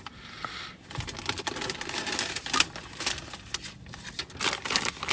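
Irregular clicking and rustling as small items are handled and sorted by hand.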